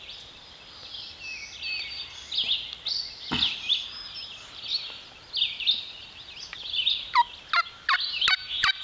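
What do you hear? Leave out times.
Hen turkey talk made on a Primos double-reed mouth diaphragm call: soft scattered clucks and chirps.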